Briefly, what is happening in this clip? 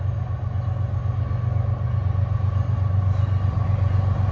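Freight train passing: a CSX diesel locomotive's engine rumble builds as it approaches.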